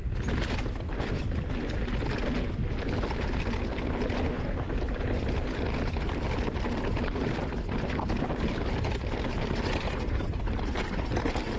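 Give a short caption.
Enduro mountain bike riding fast down a dry dirt trail: continuous tyre rumble over dirt and rocks with frequent knocks and rattles from the bike, mixed with wind buffeting the body-mounted camera's microphone.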